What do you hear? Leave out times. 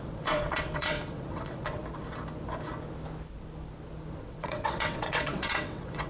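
Small metal clicks and taps in scattered clusters as M6 flange-head bolts are threaded in by hand and turned with a small hand key, securing nylon sliders to an aluminium skid plate.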